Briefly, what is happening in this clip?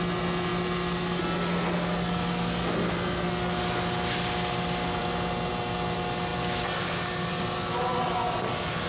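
Steady electric hum of a conveyor's 10-horsepower three-phase drive motor and gear reducer running, with a few faint clicks. The upper tones of the hum fade out and come back as it goes.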